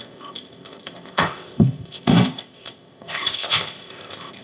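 Hand-handling noises of small hard camera parts and packaging: three sharp clicks and knocks in the first half, the third the loudest, then a short rustle.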